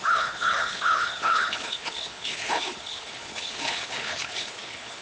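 Insects droning steadily in a high, even tone, with a bird calling four times in quick succession about a second in.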